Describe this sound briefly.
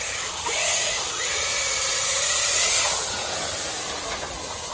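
Electric motor of a Losi Super Rock Rey RC truck whining, rising and falling in pitch as the throttle changes, over a steady hiss.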